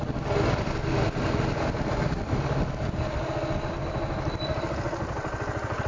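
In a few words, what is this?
motorcycle engine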